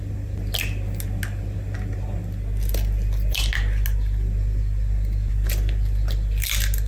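Eggshells being cracked by hand and pulled apart: a few short, sharp cracks and snaps, the loudest a pair about three seconds in and another near the end.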